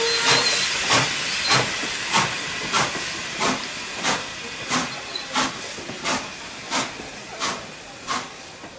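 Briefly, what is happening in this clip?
Norfolk & Western J-class 4-8-4 steam locomotive No. 611 passing close by at low speed.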